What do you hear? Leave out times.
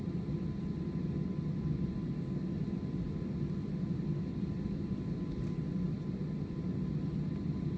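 Steady cabin noise inside an Airbus A321 taxiing: a low, even rumble from its CFM56 engines at idle, with a faint steady hum over it.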